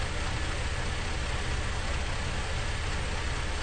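Steady low hum with a faint even hiss: background noise from the recording microphone while nothing else is sounding.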